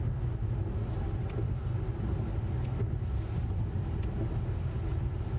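Car driving, heard from inside the cabin: a steady low rumble of road and engine noise.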